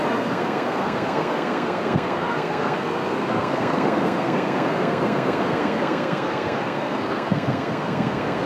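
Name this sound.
surf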